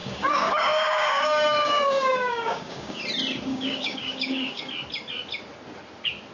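A rooster crows once, a single long call of about two seconds that bends down in pitch at its end. A quick run of high chirps follows, then two more single chirps near the end.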